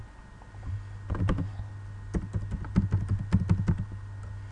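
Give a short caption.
Typing on a computer keyboard: irregular keystrokes, some in quick runs and some spaced apart, over a steady low hum.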